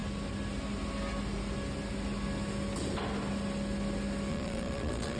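Furniture workshop din: a steady machine hum over a noisy background, with one sharp knock about two and a half seconds in and a fainter one near the end.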